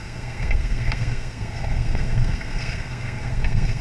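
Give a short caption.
Wind buffeting the microphone of a camera worn while skiing down a groomed piste, a fluttering low rumble.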